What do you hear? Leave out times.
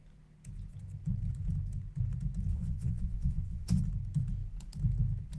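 Typing on a computer keyboard: irregular key clicks over dull low knocks, in uneven spurts with short pauses.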